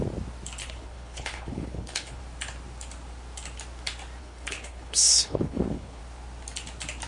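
Typing on a computer keyboard: scattered key clicks with pauses between them, over a low steady hum. A short, louder hiss comes about five seconds in.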